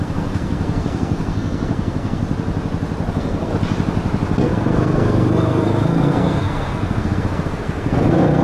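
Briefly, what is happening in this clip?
Road traffic: cars passing steadily.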